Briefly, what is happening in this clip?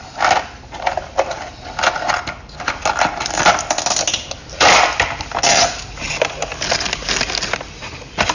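A clear plastic test-lead case being worked open with both hands and the tape holding it shut pulled off, close to the microphone: irregular plastic clicks, clatters and scraping.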